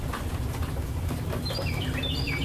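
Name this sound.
bird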